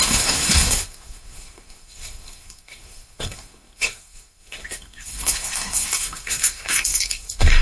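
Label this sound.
ice cubes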